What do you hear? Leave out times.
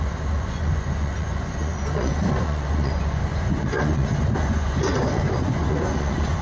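Tata Hitachi 470 excavator's diesel engine running steadily under load while it digs and loads blasted rock.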